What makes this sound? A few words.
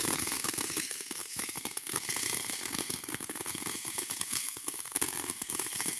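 firework fountain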